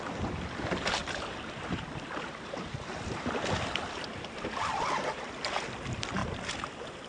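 Wind buffeting the microphone over choppy sea, with water slapping and splashing against a small boat's hull in irregular knocks.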